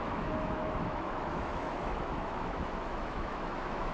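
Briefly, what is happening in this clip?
Steady city street traffic: cars passing on a wet road, with passers-by talking.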